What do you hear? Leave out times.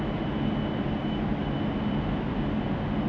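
Ex-ČD class 750 'Goggle' diesel locomotive idling at a standstill.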